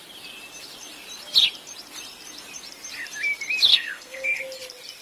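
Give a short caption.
Birds calling: sharp high chirps and short twittering phrases over a steady hiss.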